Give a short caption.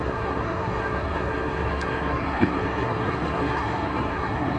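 A semi-truck's diesel engine idling steadily, heard from inside the cab.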